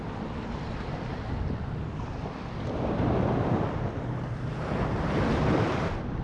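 Small waves washing on the shore with wind buffeting the microphone; the surf swells louder twice in the second half.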